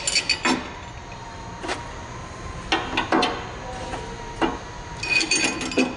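Metal clinks and taps as a steel bracket assembly with U-bolts is handled and set against a pickup truck's frame rail. The clicks come in scattered small clusters, and one near three-quarters of the way in rings briefly.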